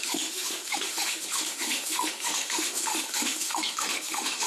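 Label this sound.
running tap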